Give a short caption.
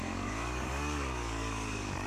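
Racing ATV engine running at a low idle while stopped, with short throttle blips a few times, the revs rising and falling.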